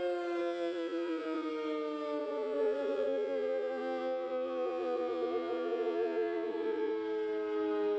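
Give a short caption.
Sentry 40V2T dual-tone rotating outdoor warning siren winding down after its Alert signal, the two chords of its tone falling slowly and steadily in pitch while it stays loud.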